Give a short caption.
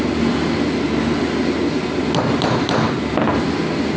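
A hammer striking a multi-pronged leather stitching chisel, punching stitch holes through leather.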